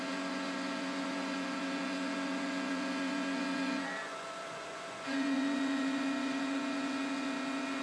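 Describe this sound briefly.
Mikini 1610L CNC milling machine facing aluminum with flood coolant, its spindle running at full speed (5,400 RPM) on a new AC inverter-duty motor driven by a Hitachi VFD, with a steady whine.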